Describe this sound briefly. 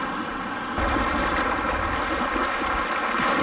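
Small ocean waves breaking and washing up a sandy beach.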